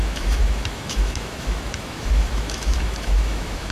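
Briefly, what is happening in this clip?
Soccer ball being juggled.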